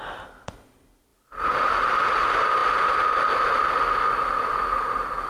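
A woman breathing slowly: a faint breath at first, a small sharp click about half a second in, then one long, slow breath lasting about four seconds.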